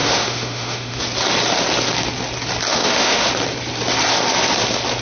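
Clear plastic bubble wrap crinkling and rustling as it is pulled and crumpled by hand, in several uneven bouts.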